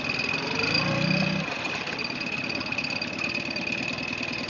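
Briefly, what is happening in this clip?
Mercury 15 EFI four-stroke kicker outboard running steadily at low revs with a fast, even firing beat.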